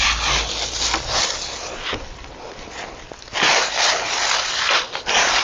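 Dry leaves and compost rustling and crunching in irregular bursts as they are scooped and dug by hand in a wooden compost bin, with a sharp knock near the start.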